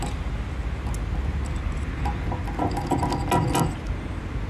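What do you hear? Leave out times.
Small metallic clicks and clinks from hands working a large barrel-type trolling reel and its line.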